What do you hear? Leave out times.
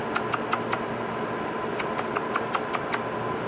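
Pit bull puppies squeaking.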